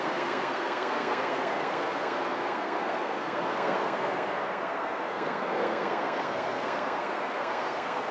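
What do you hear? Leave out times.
Steady, even rushing background noise of a harbour waterfront, swelling slightly a few times. No distinct engine tone or horn from the passing container ship stands out.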